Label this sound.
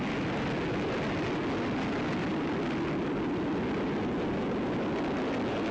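jet engine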